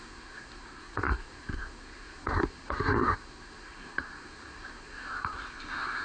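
Several sharp knocks and clatters, the loudest about half a second in and again around two and a half seconds in, as the wooden lever and boards of a manual coconut-milk press are handled and raised.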